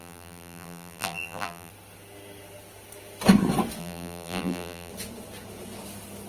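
Button clicks and short beeps from the control panel of an LG Direct Drive front-loading washing machine as it is set, followed by two dull thuds about a second apart and then a low steady hum.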